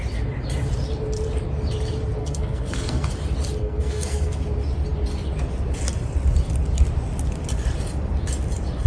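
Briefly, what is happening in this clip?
Gloved hands and a small hand tool scraping and pushing garden soil, with scattered light clicks and scratches over a steady low background hum.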